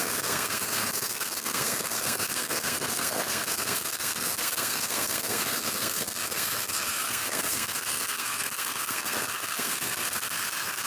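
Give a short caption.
Meat sizzling over hot charcoal.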